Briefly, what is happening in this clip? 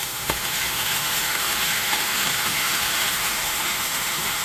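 Steaks sizzling steadily in hot oil in a cast-iron skillet as they sear, with a few light clicks of metal tongs against the pan as the meat is turned.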